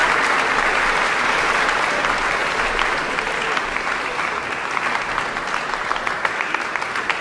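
Audience applauding, the dense clapping dying down in the second half into scattered separate claps.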